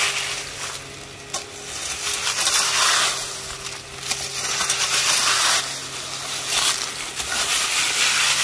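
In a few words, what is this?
leaves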